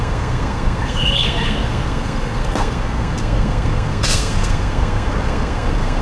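A tennis racket strikes a tennis ball once, a single sharp pop about two and a half seconds in, followed about a second and a half later by a brief scuffing hiss. Under it runs a steady low background rumble.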